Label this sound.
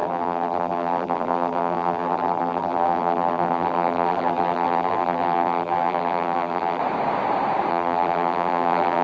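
wind and rain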